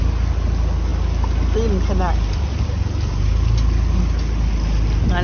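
A boat's motor running steadily as a low rumble while the boat moves along the river.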